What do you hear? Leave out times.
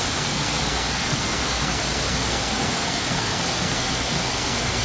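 Steady rushing of indoor artificial waterfalls pouring into a large aquarium pool, with a low hum underneath.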